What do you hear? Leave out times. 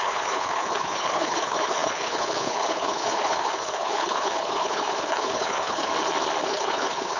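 RC micro pulling tractor's small nitro model engines running at high revs, held at the sled hitch.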